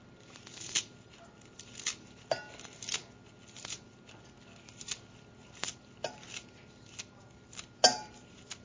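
Fresh cilantro being pinched, torn and dropped onto shredded cabbage in a stainless steel bowl: short, irregular crisp rustles and snaps, with one sharper knock against the bowl about seven and a half seconds in.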